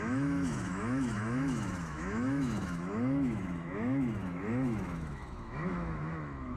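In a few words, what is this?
snowmobile engine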